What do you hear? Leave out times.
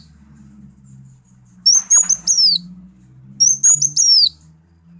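Kolibri wulung sunbird calling.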